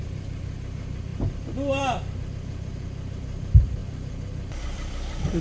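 Car running, a steady low rumble heard from inside the cabin, with a single sharp low thump just before three and a half seconds in.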